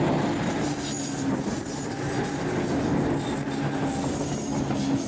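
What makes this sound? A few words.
train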